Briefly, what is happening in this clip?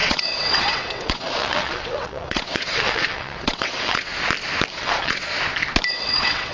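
A string of pistol shots fired at an irregular pace, some quickly paired, with several hits on steel plates ringing out after the shots.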